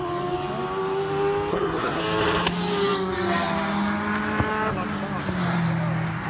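Engine of an open-wheeled Seven-style sports car accelerating on the track with its pitch climbing, then dropping as it passes by about two and a half to three and a half seconds in.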